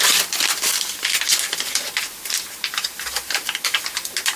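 Packaging being handled and unwrapped: crinkling and rustling with irregular small crackles and clicks, densest in the first second and thinning out after.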